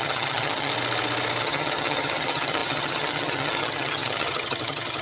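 An early-1970s Bernina Record 830 sewing machine running steadily at speed, sewing a zigzag stitch forward. Its motor hum carries a fast, even ticking from the needle.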